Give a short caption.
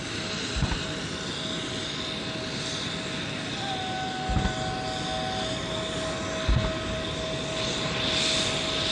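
Ceremonial gun salute.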